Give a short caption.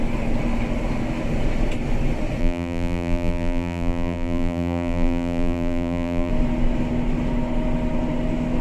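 Cabin noise of a luxury coach driving at speed: a steady drone of engine and tyres.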